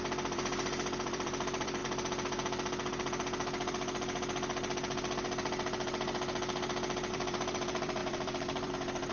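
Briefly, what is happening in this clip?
Pre-war Meccano toy steam engine with an oscillating cylinder, running fast and steadily on compressed air: a rapid, even mechanical chatter over a steady hum.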